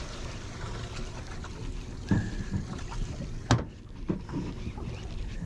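Wind on the microphone and water against the boat's hull, while a fishing reel is cranked and handled. A few sharp clicks come through, the loudest about three and a half seconds in.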